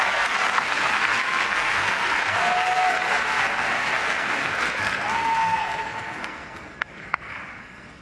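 Arena audience applauding a figure skater as he takes the ice. The clapping dies away about six seconds in, and two sharp clicks follow near the end.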